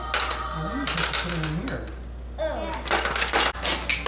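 Rapid plastic clicking and clattering from a Hungry Hungry Hippos game, its hippo levers and plastic marbles knocking on the plastic board, with low voices among the clicks.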